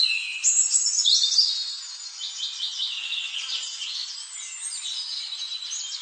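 Birdsong: several birds chirping and trilling in quick, high, overlapping calls, loudest in the first two seconds.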